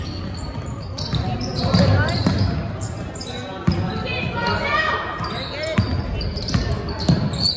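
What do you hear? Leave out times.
A basketball being dribbled on a hardwood gym floor, with voices calling out over the play, all echoing in a large gym.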